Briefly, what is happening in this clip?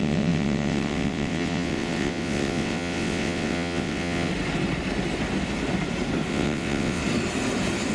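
A heritage passenger train passing close by, hauled by a 1952 Frichs six-cylinder diesel locomotive: the engine and the coaches' wheels running over the rails. The sound holds loud and steady.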